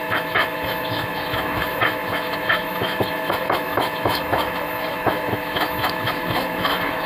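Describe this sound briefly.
Chef's knife slicing apricots on a wooden cutting board: faint, irregular taps of the blade against the board, a few louder than the rest. A faint steady hum runs underneath.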